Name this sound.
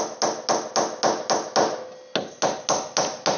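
hammer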